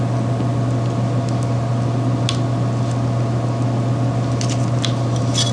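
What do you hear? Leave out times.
Steady low electrical hum and room noise, with a few faint, soft ticks from a pen and plastic ruler being handled on a magazine page.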